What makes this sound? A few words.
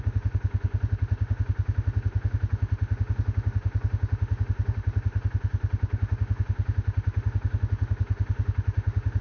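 engine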